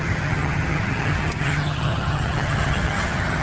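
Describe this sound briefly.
Steady street traffic of cars and motorcycles passing, with wind buffeting the microphone.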